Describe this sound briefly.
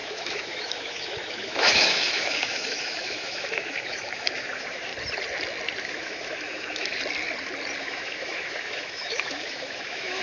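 Soft, steady river ambience of moving water.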